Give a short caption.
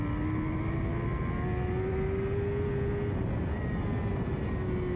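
Kawasaki ZX-10R's inline-four engine at race pace heard from the bike itself, its pitch climbing and dropping several times as the rider accelerates and backs off through a run of corners, over a constant rush of wind noise.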